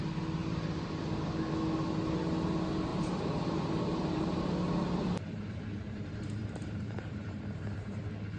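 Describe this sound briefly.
Gondola lift machinery and cabin running.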